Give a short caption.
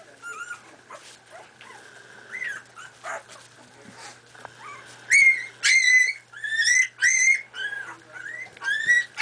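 4.5-week-old miniature pinscher puppies whimpering and squeaking as they wrestle, with short high cries throughout.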